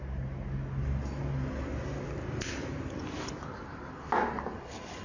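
Light clicks and knocks from a whiteboard marker and pointer being handled at a whiteboard, over a low steady hum. There is a sharp click a little under two and a half seconds in, and the loudest sound is a sharp knock about four seconds in.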